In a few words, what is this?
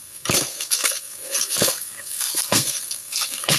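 pruning chisel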